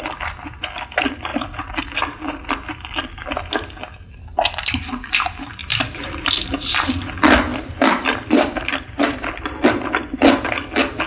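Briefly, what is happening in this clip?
Close-miked chewing of nigiri sushi.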